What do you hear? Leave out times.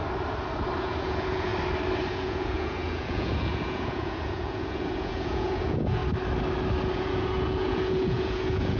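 Low, steady rumble of a freight train.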